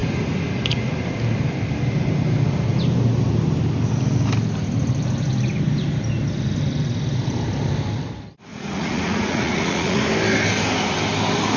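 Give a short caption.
Steady road traffic noise from cars and motorbikes passing, with a few faint clicks.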